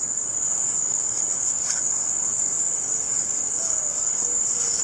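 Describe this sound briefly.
Steady high-pitched insect chorus that does not let up. Under it, faint rustling and a couple of light clicks as a camp chair's fabric seat is worked over its metal pole frame.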